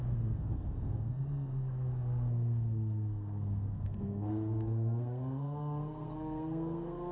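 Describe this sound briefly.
Race car engine heard from inside the cabin, pulling hard with its pitch climbing, dropping sharply at a few upshifts, and sliding down as the car slows for corners before climbing again.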